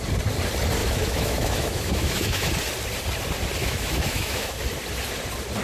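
Wood fire burning in a shichirin clay brazier, under a gusty low rumble of wind on the microphone, with a few brief low thumps.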